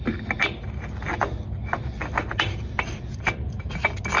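A new Ford FL400S spin-on oil filter being turned by hand onto its threaded mount, with irregular clicks and rubbing from the metal can that come closer together toward the end.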